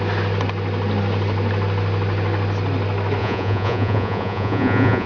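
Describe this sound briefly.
Microwave oven running with a steady low hum, heating a plasma experiment under an upturned glass.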